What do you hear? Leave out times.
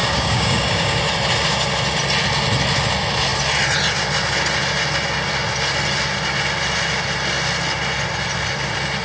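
Farm tractor's diesel engine running steadily under load as it pulls a rear-mounted soil implement, slowly fading as the tractor moves away.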